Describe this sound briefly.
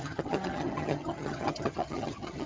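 Hens clucking, a string of short overlapping clucks from several birds.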